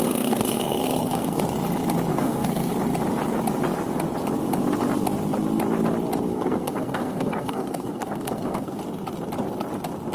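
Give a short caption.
Horse-drawn carriage on a paved street: the horse's hooves clip-clopping and the carriage rattling. A motorcycle engine runs alongside.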